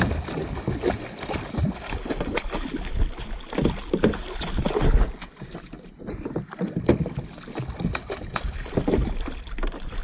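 Water splashing and sloshing around a kayak, with irregular knocks of handling on the hull and wind buffeting the microphone.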